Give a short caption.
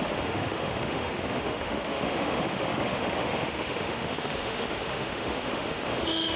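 Heavy rain falling on a wet road, a steady even hiss.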